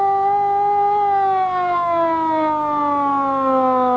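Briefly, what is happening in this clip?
Hand siren wailing.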